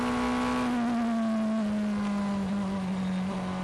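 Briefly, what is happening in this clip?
Formula 2 single-seater's engine at racing speed, heard onboard.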